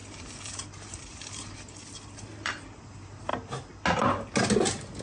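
Roasted seeds and nuts scraped from a bowl into a pan, with a few light clicks, then a wooden spoon stirring the dry seeds and fox nuts in the pan. The stirring is louder and irregular from about four seconds in.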